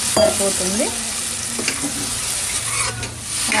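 Mutton curry in gravy sizzling in a pan, freshly thinned with water, while a metal spoon stirs it. There is a sharp clink of the spoon against the pan about half a second in.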